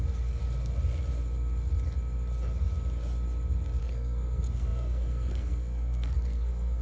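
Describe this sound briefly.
Spatula folding and pressing macaron batter against a glass bowl, with faint, irregular soft squishes and scrapes. These sit over a steady low hum that is louder than the spatula.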